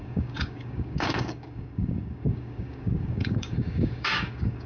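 Small metal clicks and taps as the brake lever's pivot pin is worked out of a Harley-Davidson front brake master cylinder with a screwdriver and the lever is handled over a metal tray. There are two short scraping rustles, about a second in and near the end, over a steady low hum.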